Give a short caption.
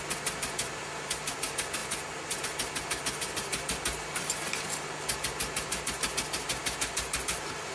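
Ink duster brush dabbing Distress ink onto cardstock through a paper mask.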